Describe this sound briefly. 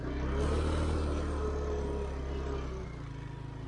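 Off-road motorcycle engine running under load, its pitch rising and falling over and over as the throttle opens and closes, with scattered knocks.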